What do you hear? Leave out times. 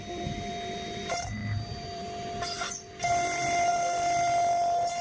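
CNC router spindle whining at a steady pitch as its bit engraves an MDF sheet, with several short bursts of louder cutting noise.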